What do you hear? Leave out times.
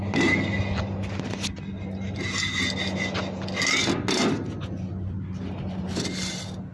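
An aerosol spray can being handled and rubbed against a metal mesh table: irregular scrapes and a few sharp knocks, over a steady low hum.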